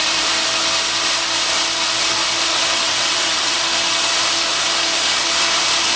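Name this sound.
helicopter rotor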